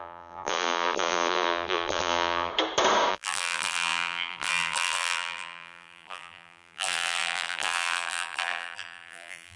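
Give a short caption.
Plastic balls rolling and clattering down a wooden marble run.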